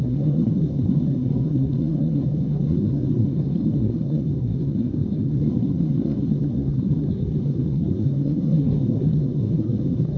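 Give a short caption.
Steady low rumble of a jet airliner's engines and airflow heard inside the passenger cabin during the climb after takeoff.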